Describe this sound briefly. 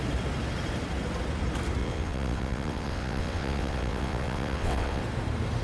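City street traffic: vehicle engines running and passing, with a steady low rumble.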